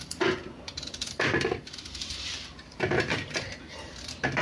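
Knife cutting a peeled raw radish by hand into large chunks that drop onto a steel plate: four faint, sharp clicks roughly a second apart.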